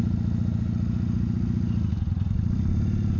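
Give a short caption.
1985 Honda Rebel 250's parallel-twin engine pulling away from a stop and riding at low speed.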